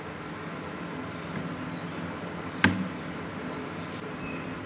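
A single sharp clunk about three seconds in as a rusty steel chisel is dropped into a water-filled plastic tray, over a steady low hum.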